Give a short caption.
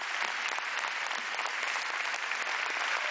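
An audience applauding: steady, dense clapping from a large crowd.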